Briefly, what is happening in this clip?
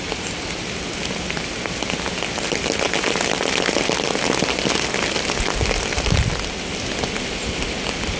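Rain falling steadily on a surface, with single drops ticking sharply here and there.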